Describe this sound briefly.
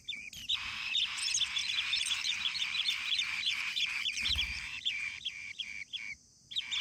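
Asian green bee-eater nestlings calling in the nest.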